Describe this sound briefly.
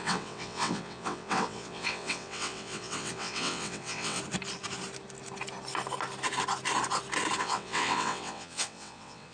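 Carving knife shaving curls off a wooden spoon blank: irregular scraping and slicing strokes with small clicks as the blade bites and slips off the wood.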